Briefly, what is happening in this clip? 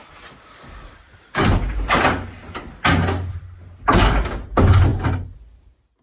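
A door being opened and banged shut: a few light clicks.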